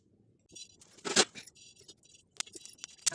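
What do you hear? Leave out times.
Hemp seeds crackling and rattling as they are stirred by hand on a hot griddle over a wood fire. Scattered sharp clicks.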